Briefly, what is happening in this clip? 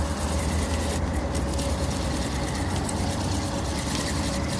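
A small motor running with a steady low rumble and a faint, even whine.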